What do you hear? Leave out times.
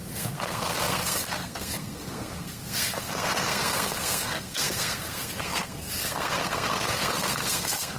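Hands squeezing and crumbling packed white powder in a plastic tub.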